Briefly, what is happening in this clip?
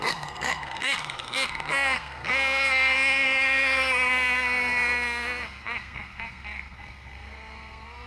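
Nitro RC car's Nova 28-8 glow engine with an ERCM end-bleed tuned pipe, idling.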